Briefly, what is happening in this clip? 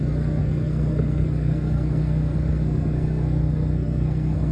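Motorcycle engine running steadily under throttle at road speed.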